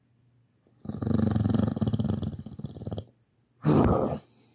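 A tiger's growling roar lasting about two seconds, followed near the end by a second, shorter and louder burst.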